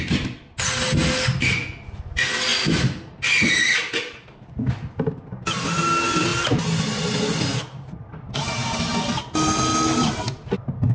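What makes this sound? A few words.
cordless drill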